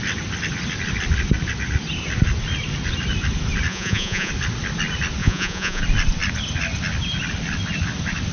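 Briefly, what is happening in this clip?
Mallard ducks quacking while feeding, a steady run of short, quiet calls.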